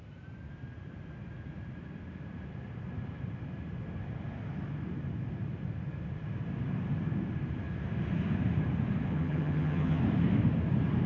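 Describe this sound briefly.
Airbus A320-232's twin IAE V2500 turbofan engines spooling up for take-off.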